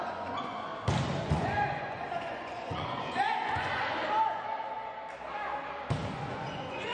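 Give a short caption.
Volleyball rally in a large echoing hall.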